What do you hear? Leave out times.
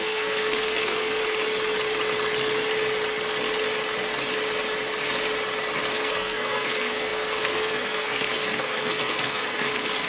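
Electric hand mixer running steadily, its twin wire beaters whipping a cream-and-cookie ice cream base in a glass bowl to aerate it. A steady motor whine over an even whirring rush.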